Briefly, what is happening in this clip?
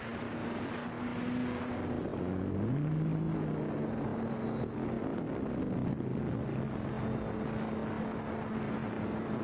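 Quadcopter's electric motors and propellers heard close up from its onboard camera: a loud, steady buzzing hum over a rush of propeller wash.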